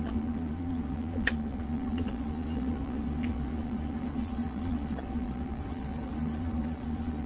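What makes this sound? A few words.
cricket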